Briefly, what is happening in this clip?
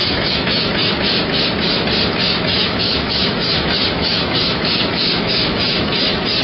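Hand spray bottle misting water onto firebrick surfaces to wet them before mortaring.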